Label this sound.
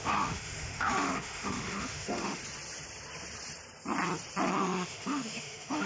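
dog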